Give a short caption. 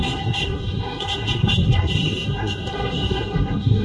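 Several car horns sounding at once, held long and overlapping, as passing cars toot in protest.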